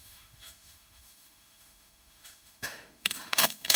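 Steel blades of a hand-cranked ice auger scraping and grinding in a hole through lake ice, faint at first, then loud rasping strokes from about three seconds in. The bit is grinding on the gritty lake bottom instead of breaking through to water.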